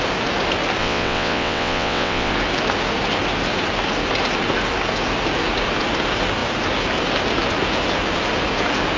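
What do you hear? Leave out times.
Steady rain falling: a dense, even hiss of drops, with a few sharper drop hits standing out.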